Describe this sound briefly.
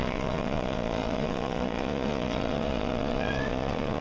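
Steady hum and water sound of a reef aquarium's pumps.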